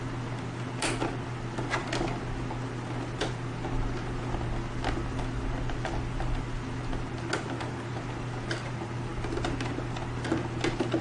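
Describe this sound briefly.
Scattered clicks and taps of a boxed anime figure and its plastic packaging being handled and unpacked.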